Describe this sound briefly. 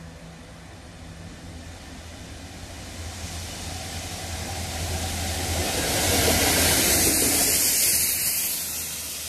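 A Class 66 freight locomotive's two-stroke V12 diesel engine and a rake of rail head treatment tank wagons passing close by.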